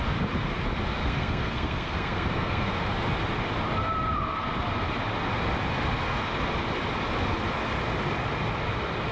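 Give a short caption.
Water and a rider's inner tube rushing down an enclosed, pitch-black WhiteWater West Giant AquaTube water slide: a loud, steady rumbling rush inside the tube.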